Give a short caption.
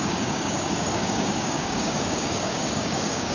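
Shallow river rushing over small rock cascades: a steady, even rush of water.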